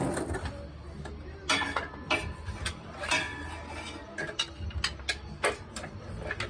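Metal hand tools clicking, tapping and knocking on a truck's transmission and undercarriage, in irregular sharp clicks over a steady low hum.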